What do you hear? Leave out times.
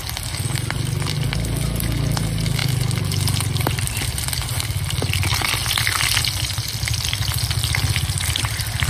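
Small wok of oil sizzling over a wood fire as spiders fry in it, with a steady low rumble underneath.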